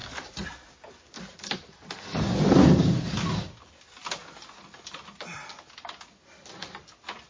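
Framed plywood wall panel scraping and knocking against the wooden frame of an elevated deer blind as it is pushed up onto the platform. The loudest scrape, about a second long, comes about two and a half seconds in, with scattered light knocks around it.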